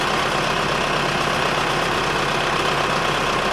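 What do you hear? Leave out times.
Diesel truck engine idling steadily.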